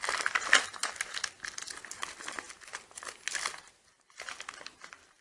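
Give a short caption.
Small clear plastic bag of bolts crinkling as it is handled, off and on, with short pauses.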